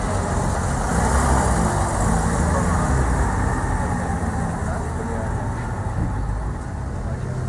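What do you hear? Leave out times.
Sports car engines, among them the Mercedes CLK 63 AMG Black Series's V8, running steadily at low revs as the cars roll slowly away.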